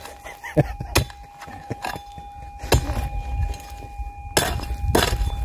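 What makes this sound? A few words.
pick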